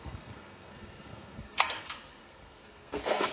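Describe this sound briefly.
Chert being flintknapped.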